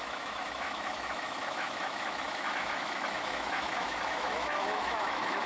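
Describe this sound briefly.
Mercedes-Benz Axor truck's diesel engine running at idle, a steady sound that grows gradually louder.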